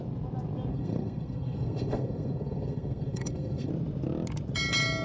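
Motorcycle and scooter engines idling together in a stopped pack, a steady low rumble. A few sharp clicks come in the second half, then a bright bell-like chime rings for about a second near the end.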